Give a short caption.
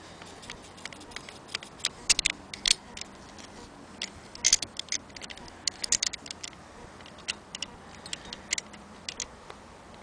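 Frister & Rossmann hand-crank sewing machine's crank and mechanism clicking as it is handled and turned.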